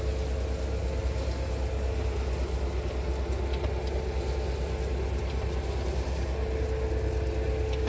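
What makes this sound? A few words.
engine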